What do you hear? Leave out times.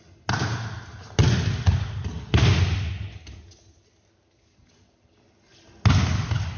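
Aikido breakfalls: bodies hitting and slapping the mats in about eight sudden thuds, coming in clusters, each trailing off in the echo of a large sports hall.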